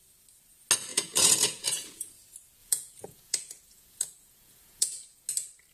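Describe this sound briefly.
Metal spoon and utensils clinking and tapping against a glass jar and a steel pot and being set down on a plate, while a jar of pickled beetroot is packed.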